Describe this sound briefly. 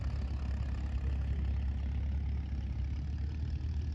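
Small vintage tractor engines running at low speed as the tractors drive past one after another, a steady low engine note.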